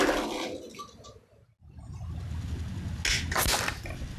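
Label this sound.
air rifle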